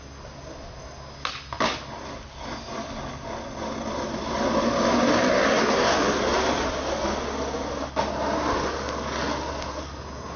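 Skateboard wheels rolling on an asphalt path, growing louder as the board passes close around the middle and then fading away. Two sharp clacks of the board about one and a half seconds in, and another near the end.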